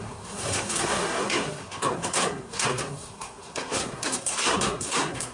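Aluminium extension ladder being handled and positioned, its metal sections and rungs clanking and scraping in a run of irregular knocks, the loudest right at the start.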